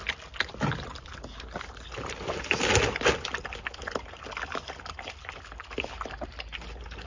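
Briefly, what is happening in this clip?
Several puppies eating dry kibble from a shared plate: wet chewing, lip smacking and crunching, heard as many small irregular clicks.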